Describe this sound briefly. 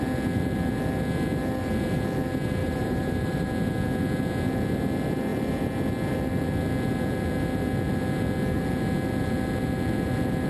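Motor and propeller of a Zagi RC flying wing, heard from a camera mounted on the wing: a steady droning note over rushing wind noise.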